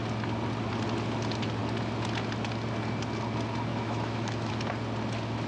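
Crackling and popping of a large wood-frame building fire, many sharp irregular snaps over a steady rushing noise, with a steady low hum underneath.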